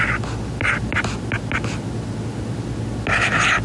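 Stylus writing on a tablet: about five sharp taps in the first two seconds and two short scratchy strokes, one at the start and one a little past the three-second mark.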